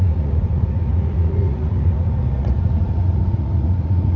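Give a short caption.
Interior running noise of a Queensland Rail NGR electric multiple unit slowing into a station: a steady low rumble with a faint falling whine of the electric traction drive as it brakes.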